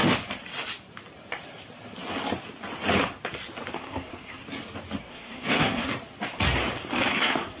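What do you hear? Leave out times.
Thin plastic sheet rustling and crinkling as it is handled and spread out on a rug.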